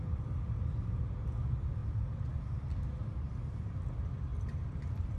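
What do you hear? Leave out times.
Steady low mechanical hum, like a fan or motor running.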